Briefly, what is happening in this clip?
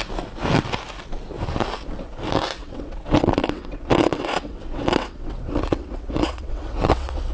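Close-miked biting and chewing of frost-covered white blocks: repeated crisp crunches and crackles.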